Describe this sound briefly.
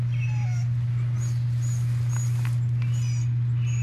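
Outdoor yard ambience: a steady low hum, with faint high bird chirps scattered over it.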